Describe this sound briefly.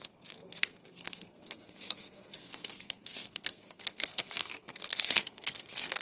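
A sheet of paper being folded and creased close to the microphone: a dense run of irregular crinkles and rustles.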